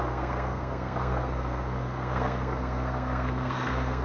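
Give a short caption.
A boat under way on open water.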